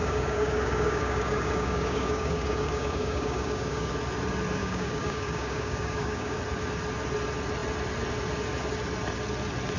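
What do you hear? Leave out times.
Jaguar XF engine idling steadily: a continuous low hum with a faint steady whine above it.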